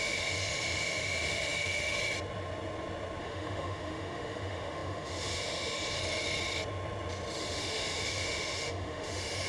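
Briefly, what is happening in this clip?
Wood lathe running with a steady motor hum while a hand-held turning tool cuts a spinning laminated wood blank in repeated passes, each pass a hiss of shavings that starts and stops.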